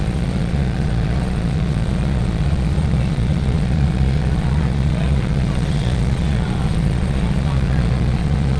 A boat bus running along the river in Bangkok. Theres people, the motor and an occasional whistling which was produced by the boats co-sailor, signaling the captain how close he is to the next landing stage, whether the rope has been fixed or losened, and whether the boat is ready to take off again -- a very elaborate whistling technique.